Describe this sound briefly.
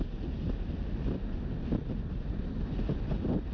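Strong wind noise buffeting the microphone as a Yamaha XSR900 motorcycle is ridden at road speed, with the drone of its inline-three engine running underneath.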